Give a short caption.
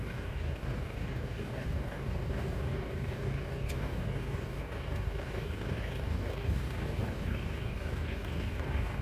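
Steady low rumble of a motor vehicle on the move, engine and road noise together.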